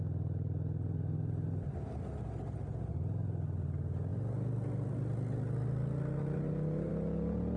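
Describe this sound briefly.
Yamaha MT-07's parallel-twin engine running at low revs under way, recorded raw without wind noise.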